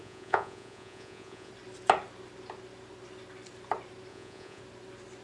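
Four sparse, light clicks of a metal kitchen utensil against cucumber pieces and a plastic cutting board while a cucumber is being seeded, the loudest about two seconds in, over a faint steady hum.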